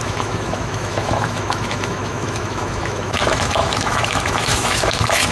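Pot of thick haleem bubbling on the stove while being stirred with a spoon: a faint steady hiss, then a quick run of sharp pops and clicks over the last two and a half seconds.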